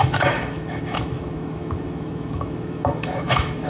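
A santoku knife slicing a red bell pepper on an end-grain wooden cutting board: a few irregular knife taps on the board, the loudest about half a second in, then two more near the end.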